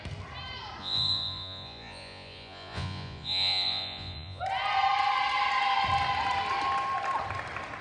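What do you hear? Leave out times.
Volleyball match sounds.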